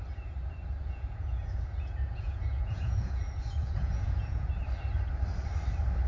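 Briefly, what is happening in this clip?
Diesel freight train approaching: a low, steady rumble that slowly grows louder, with birds chirping over it.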